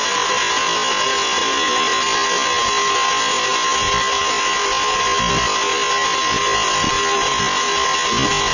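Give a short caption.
Steady electrical hum with a thin high whine, faint throughout.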